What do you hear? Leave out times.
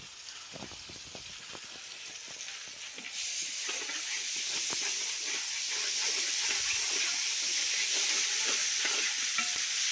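Sliced onions frying in oil in an aluminium pot.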